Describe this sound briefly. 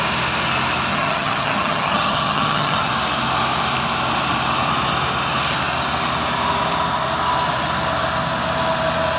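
Massey Ferguson 385 and Ghazi 480 diesel tractors working hard under heavy load, hauling an overloaded sugarcane trolley.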